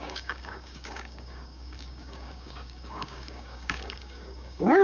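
Great Dane barking once near the end, after a few seconds of soft paw scuffs on dirt and a single sharp click.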